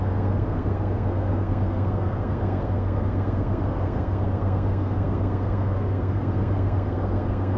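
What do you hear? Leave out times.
Caterpillar motor grader's diesel engine running steadily: a deep, even drone that holds the same pitch throughout.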